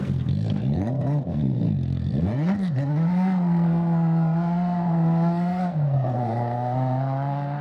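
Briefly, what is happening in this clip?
Rally cars driven hard, an Opel Kadett coupé among them: engines revving high and dropping off again and again through gear changes and lifts, with several sharp falls in pitch as cars go past.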